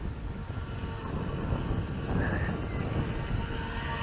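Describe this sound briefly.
Radio-controlled model boat's motor running as it crosses a pond, a faint steady whine.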